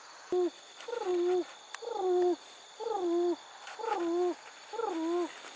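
Hand-blown pigeon call worked as a feeder call: six loud coos about a second apart, each a bent, wavering note.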